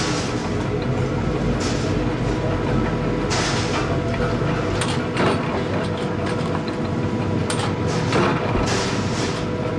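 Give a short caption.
Mechanical flywheel power press running steadily.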